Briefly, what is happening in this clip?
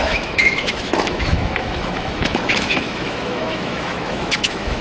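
Tennis rallying on a hard court: sharp racket strikes on the ball.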